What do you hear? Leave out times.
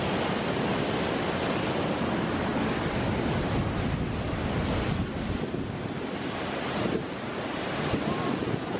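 Loud, steady rushing of a river cascade pouring over rocks, with wind buffeting the microphone.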